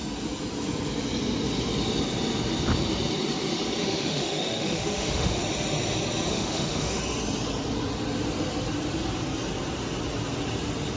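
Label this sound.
aircraft noise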